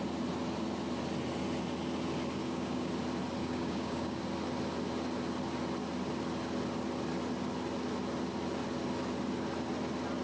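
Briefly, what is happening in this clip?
Single-engine Cessna's piston engine and propeller droning steadily in level flight, heard from inside the cabin, with steady low tones over a constant rush of noise.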